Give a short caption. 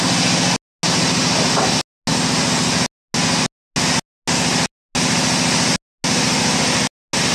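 Steady engine drone with hiss, broken many times by brief dropouts to silence.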